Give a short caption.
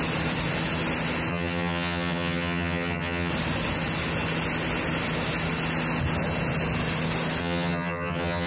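Sun Joe electric pressure washer's motor spinning up as the trigger is pulled.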